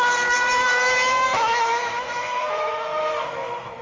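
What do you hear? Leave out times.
Formula One car's 2.4-litre V8 engine at high revs.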